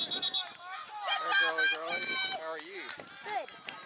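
Several high-pitched voices shouting and calling out on a youth football field, loudest in the middle. A steady high whistle-like tone trails off about half a second in.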